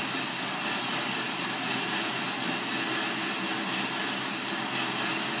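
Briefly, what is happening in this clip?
Coffee-Tech FZ-94 lab coffee roaster running steadily mid-roast, its fan and drum giving an even hiss-like noise.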